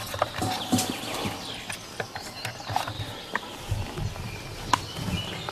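Footsteps on a grassy forest track, soft thumps with scattered clicks and knocks, while small birds chirp.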